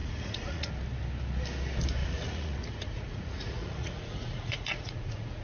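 Scattered light clicks and taps of small parts being handled on a workbench, over a low steady rumble; a louder pair of clicks comes about four and a half seconds in.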